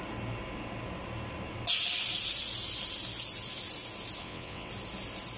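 Sliced ginger hitting hot oil in a pot, breaking into a loud sizzle about one and a half seconds in and sizzling steadily after that, over a low hum.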